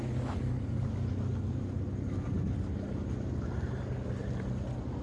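Steady low engine drone, holding one even pitch, with wind noise on the microphone.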